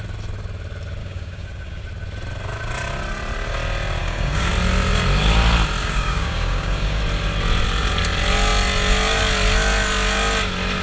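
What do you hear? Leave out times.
Polaris RZR side-by-side engine running under way.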